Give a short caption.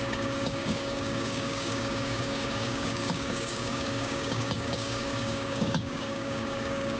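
Pork and egg sizzling in oil in a wok over a steady mechanical hum from the stall's burner and fans, with a few clicks and scrapes of the metal spatula against the wok.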